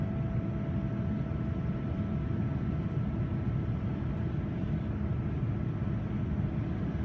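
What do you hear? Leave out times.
Steady cabin roar of a Boeing 787-9 in flight, heard from a window seat, with its GEnx-1B engines' steady whine on top.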